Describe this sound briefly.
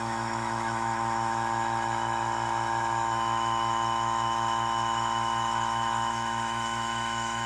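Vacuum pump switched on and running steadily, pumping down the vacuum system.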